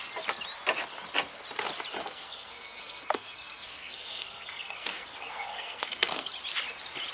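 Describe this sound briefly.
Small songbirds chirping and singing over an open-air background.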